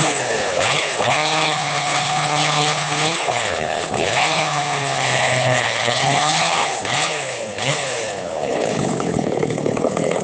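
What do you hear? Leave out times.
Husqvarna two-stroke chainsaw bucking logs, run at full throttle, its pitch sagging and recovering again and again as the chain bites into the wood.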